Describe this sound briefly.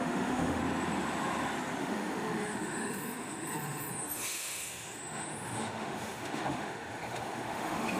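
Peterbilt 320 garbage truck's diesel engine running as the truck pulls up.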